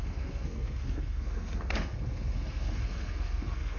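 Steady low rumble of a boat sitting on the water with wind on the microphone, and one short sharp splash about halfway through as a cliff jumper hits the water some way off.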